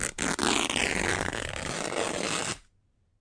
Cloth Rip Even Long
Cloth being torn in one long continuous rip. More variations of cloth ripping sounds can be found in the same sound pack "Cloth"